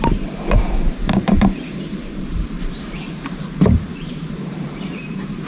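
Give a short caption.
Light knocks and clicks of an AeroPress and ceramic espresso mugs being handled and set down on a wooden deck railing.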